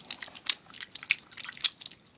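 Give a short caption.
Several people smacking chewing gum with open mouths: a rapid, irregular run of short, sharp smacking clicks.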